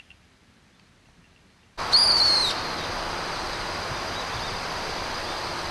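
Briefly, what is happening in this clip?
A quick run of five or six sharp chirps sounds in near quiet.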